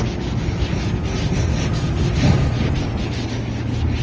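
Handling noise from a phone microphone rubbing as its holder walks along a paved sidewalk, with soft regular footsteps about twice a second over a steady low street rumble.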